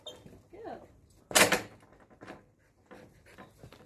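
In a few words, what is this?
seesaw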